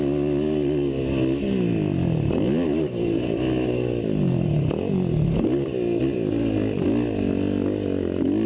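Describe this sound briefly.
Racing quad's engine, heard from a camera mounted on the quad, revving hard and easing off again and again, its pitch climbing and dropping with the throttle as it is raced over motocross jumps and turns.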